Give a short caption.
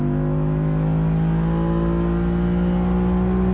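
Ford F-150's 5.0 V8, fitted with a ported Boss intake manifold and tune, pulling hard at wide-open throttle in third gear, heard from inside the cab. The engine note climbs slowly and steadily in pitch as the truck accelerates in one gear, with no shift.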